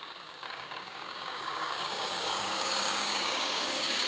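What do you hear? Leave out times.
Model FS E646 electric locomotive pulling passenger coaches along the track: its motor and wheels make a steady whirring run that grows louder as the train comes past.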